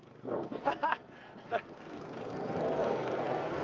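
A small motorbike passing close on the road, its noise swelling to a peak about three seconds in. Short snatches of voice come in the first two seconds.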